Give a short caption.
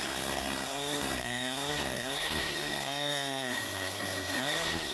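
Holzfforma G372XP two-stroke chainsaw with a 28-inch bar cutting into a dead, blown-down log.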